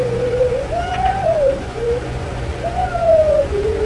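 A soft hummed tune, a single wavering pitch in a repeating pattern: a higher phrase sliding down, then a lower held note. A steady low hum runs underneath.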